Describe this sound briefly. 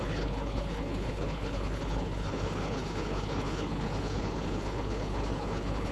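Tow truck's engine running with a steady low hum.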